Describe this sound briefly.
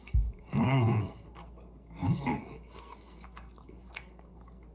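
A man chewing a big mouthful of syrup-soaked croissant sandwich, with small wet mouth clicks, and three short moans through the full mouth.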